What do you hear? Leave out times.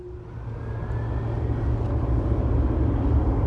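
Boeing 767 twin-jet airliner's engines spooling up for takeoff.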